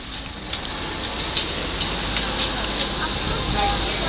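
Boat motor running with a steady low rumble that grows louder, over a wash of water noise.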